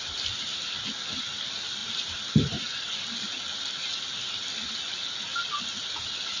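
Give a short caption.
Rain falling steadily on a wet asphalt road, an even hiss.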